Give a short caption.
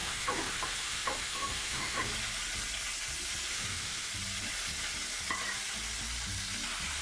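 Crucian carp pieces sizzling in hot oil in a frying pan, with a metal slotted spatula clicking and scraping against the pan as the fish is turned.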